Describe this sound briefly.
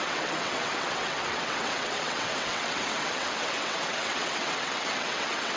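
Fast mountain river rushing over rocks in whitewater rapids: a loud, steady, unbroken rush of water.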